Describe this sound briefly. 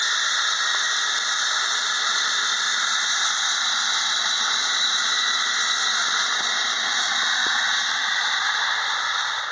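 Boeing 737-800's CFM56-7B turbofan engines running at low power.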